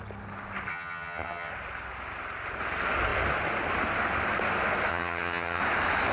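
An old Ford car driving through a deep flooded, slushy rut, water and slush splashing under its tyres over a low engine rumble, growing louder from about three seconds in as the car comes up close. One sharp click about halfway through.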